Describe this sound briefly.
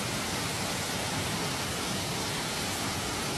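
Rushing whitewater of a mountain creek and waterfall.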